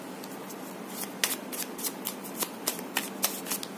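A mini tarot deck being shuffled by hand: a run of quick, irregular clicks and flicks of the cards against each other, starting about half a second in.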